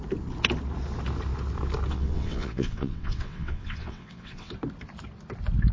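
Wind rumbling on the microphone, easing off about four seconds in and picking up again near the end, with scattered small clicks and knocks throughout.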